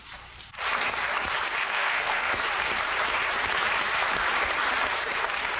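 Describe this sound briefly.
Audience applauding at a runway show.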